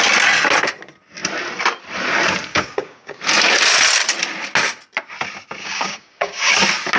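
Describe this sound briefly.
Kitchen drawers and cupboard doors being opened and shut by hand, with the contents clattering.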